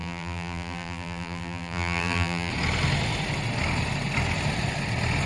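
Sawmill machinery running: a steady engine drone that grows louder about two seconds in.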